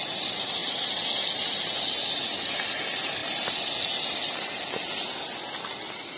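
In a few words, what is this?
camp stove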